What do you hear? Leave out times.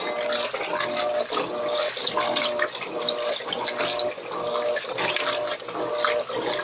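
Electrolux LT13B top-loading washing machine agitating a load in soapy water during the wash cycle: continuous sloshing and splashing as the agitator swings back and forth, over a pulsing motor hum.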